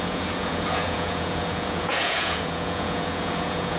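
Steady electrical or air-conditioning hum of room tone, with one brief breathy hiss about two seconds in.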